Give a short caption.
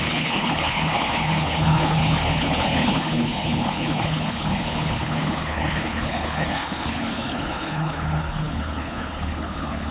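Great Western Railway Class 165 diesel multiple unit pulling out and passing, its underfloor diesel engines running steadily under a haze of wheel and rail noise.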